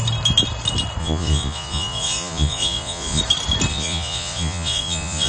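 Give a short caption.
Plastic baby-toy rattles and link chains hanging from a frame jingling and clinking in quick irregular ticks as puppies bump and tug them.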